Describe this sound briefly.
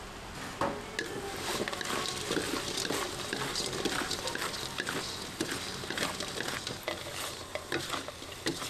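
Wooden spatula scraping and knocking against a steel wok as fried pieces are tossed in a sizzling sticky gangjeong sauce, in quick irregular strokes.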